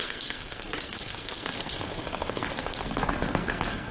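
Dense crackling rustle made of many small rapid clicks. It starts suddenly and stops suddenly about four seconds later.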